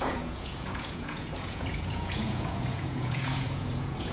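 Water running from a handheld shower sprayer over a head and splashing into a salon shampoo basin, with one short knock about a quarter second in.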